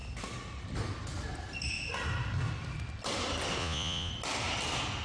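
Badminton doubles rally: rackets striking the shuttlecock in a quick series of sharp smacks, the two loudest about three and four seconds in, with footfalls thudding and shoes squeaking on the court.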